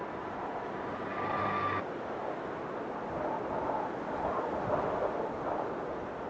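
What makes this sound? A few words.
ambient noise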